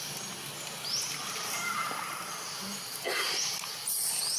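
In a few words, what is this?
outdoor ambience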